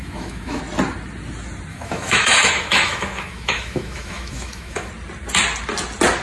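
Kittens playing on a hard floor: scuffling with a few sharp knocks and thumps as they pounce and land, the loudest cluster about two and a half seconds in and two more near the end.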